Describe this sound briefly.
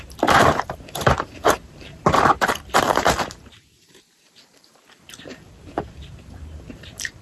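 Close-up chewing of crisp fried calamari.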